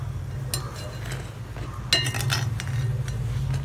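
A metal ladle clinks against a cooking pan several times in quick succession, as fried dried red chillies are lifted out of the hot oil. A steady low hum runs underneath.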